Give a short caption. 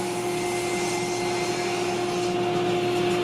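A table saw running and cutting through a wooden board: a steady motor whine under rough cutting noise.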